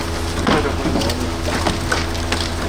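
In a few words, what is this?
firewood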